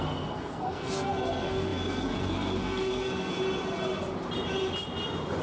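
Urban street ambience: a steady traffic rumble with voices in the background, and a long held tone through the middle.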